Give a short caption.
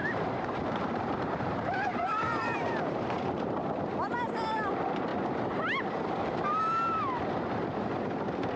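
Roller coaster car rumbling and rattling along a wooden track at speed.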